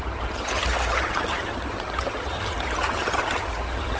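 Sea water lapping and splashing against a sailboat's hull, over a steady low rumble.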